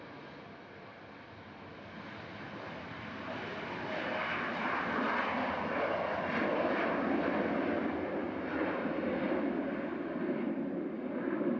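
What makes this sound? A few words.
jet engine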